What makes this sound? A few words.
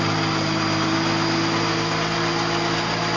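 tractor engine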